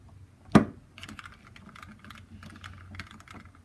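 Small plastic parts of an audiometer headphone earpiece being handled during reassembly: one sharp knock a little under a second in, then a run of light, irregular clicks and rattles.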